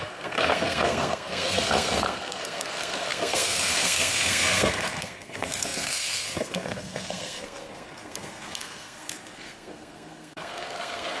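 Drift trike rolling fast downhill, its hard rear slider wheels skidding on asphalt: a rough hiss and scrape with scattered clicks and knocks. It swells as the trike passes close about three and a half to four and a half seconds in, then fades.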